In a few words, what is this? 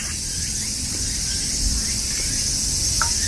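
crow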